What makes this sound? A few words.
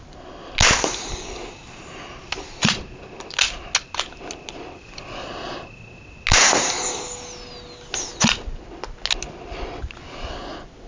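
suppressed pistol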